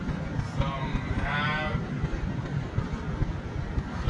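Steady low rumble of a car driving along a road. Over it come two short voiced calls, one just under a second in and a longer, wavering one a little later.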